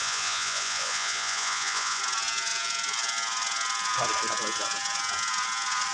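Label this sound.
hair clipper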